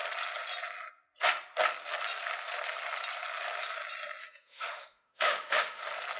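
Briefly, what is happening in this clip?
Raw peanuts rattling and sliding around inside a metal pot as it is shaken and swirled.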